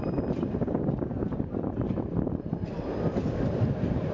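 71-623.02 tram running along the track: a steady rumble of steel wheels on the rails. It gets hissier about three seconds in.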